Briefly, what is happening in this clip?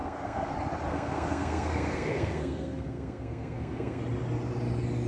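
Road traffic on a multi-lane avenue: cars and a city bus driving by.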